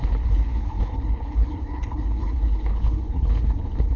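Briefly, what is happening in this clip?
Mountain bike ridden over a dirt trail, heard through a camera mounted on the rider: a constant low rumble of wind and trail vibration.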